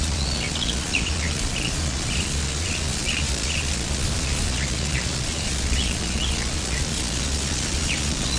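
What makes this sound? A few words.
bird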